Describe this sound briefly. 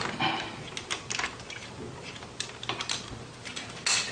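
Sharp metal clinks and taps of a spark plug socket and the spark plug against the cylinder head of a Yamaha TDR250 two-stroke twin as the plug is taken out.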